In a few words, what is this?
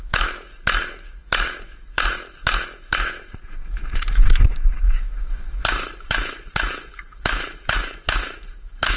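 pistol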